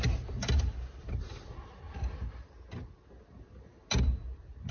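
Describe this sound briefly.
Metal clicking and clinking as a threaded steering-column compressor tool is backed off to release the spring tension and lifted off the column.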